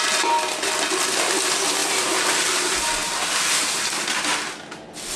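Fried cornflakes and fried poha poured from a steel bowl into a large aluminium pot: a dense, steady rustling clatter of dry flakes sliding against metal that dies away about four and a half seconds in.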